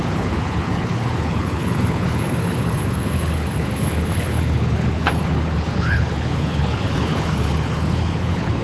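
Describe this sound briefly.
Road traffic at a busy city junction: double-decker buses, a taxi and cars driving past over a steady low rumble.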